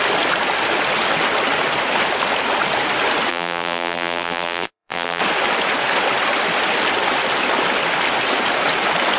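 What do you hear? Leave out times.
Shallow, fast-flowing rocky stream rushing and splashing over stones: a steady, even rush of water.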